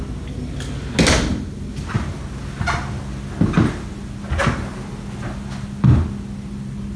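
Footsteps thudding across a floor, about one a second, with the sharpest knock about six seconds in, over a low steady hum.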